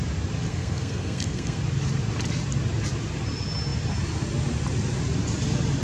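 Steady low outdoor background rumble, with a few faint clicks and a short, thin high-pitched chirp about two-thirds of the way through.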